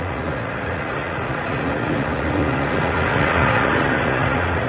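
A steady low rumbling drone under a hiss, swelling slightly a little past three seconds in.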